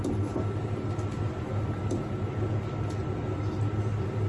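Metal tongs stirring fuki stalks in a small saucepan of heating water, clicking lightly against the pan a few times, over a steady low hum.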